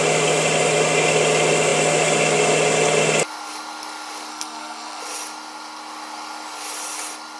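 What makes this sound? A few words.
sewing machine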